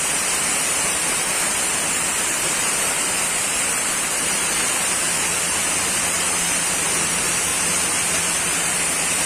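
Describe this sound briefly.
Sandblaster nozzle blasting abrasive onto a motorcycle engine: a loud, steady hiss.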